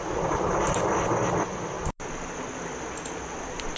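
Microphone feed cutting in from dead silence: steady background hiss with a thin high whine, a brief dropout about two seconds in, and a few sharp clicks near the end.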